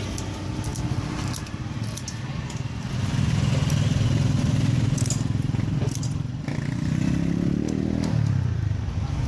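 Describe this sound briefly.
Street traffic.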